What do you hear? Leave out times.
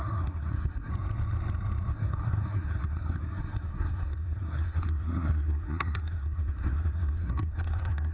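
Steady, loud low wind rumble on a bicycle-mounted GoPro's microphone as the bike coasts downhill at speed.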